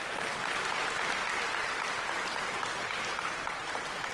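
Audience applauding in a concert hall, with one clapper near the microphone standing out at a steady beat of about four claps a second.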